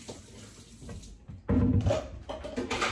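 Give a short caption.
Kitchen handling noises.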